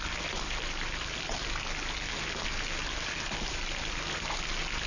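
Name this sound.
hiss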